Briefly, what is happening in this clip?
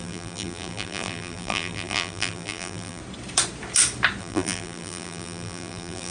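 Tableware being handled at a dining table: scattered light clicks and taps of chopsticks, bowls and a plastic water bottle.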